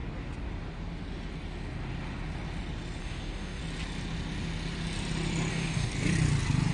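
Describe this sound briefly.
Street traffic.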